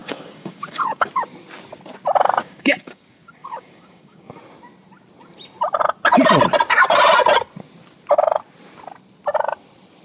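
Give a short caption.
Wild turkey toms gobbling.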